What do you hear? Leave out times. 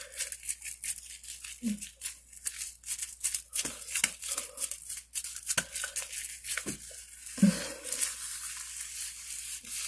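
Damp terry washcloth rubbing lightly over a face lathered with cleanser.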